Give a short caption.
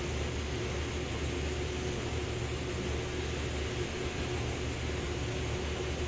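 Combine harvester running steadily under load while unloading shelled corn through its unloading auger, a constant low drone with a steady hum, heard from inside the cab.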